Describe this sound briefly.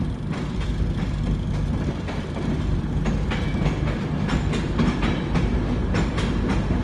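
Passenger train rolling through station trackwork, its wheels clacking over rail joints and points, with a steady low hum beneath.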